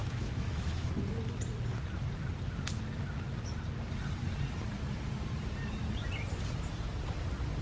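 Low, steady rural outdoor background noise with a few faint, short bird chirps around the middle and a couple of light clicks.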